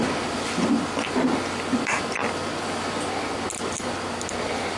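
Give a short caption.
Scattered sharp clicks and taps of small hard plastic parts being handled and pressed together as a ribbed plastic radio knob is fitted.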